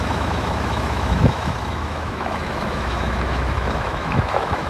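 Concrete mixer truck's diesel engine running steadily as the truck drives slowly across the yard.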